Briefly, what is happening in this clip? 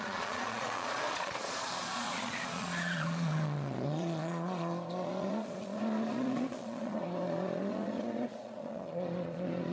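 Audi Quattro rally car's turbocharged five-cylinder engine revving hard, its pitch climbing and dropping again and again through throttle lifts and gear changes. The sound jumps abruptly between separate passes a few times.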